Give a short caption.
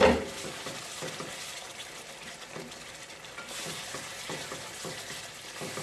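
Chicken jalfrezi simmering and sizzling in a pot while a spatula stirs and scrapes through the thick gravy.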